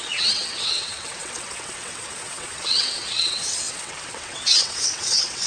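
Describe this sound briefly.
Woodland ambience: a steady water-like rushing under a constant high, thin insect drone, with short bird chirps.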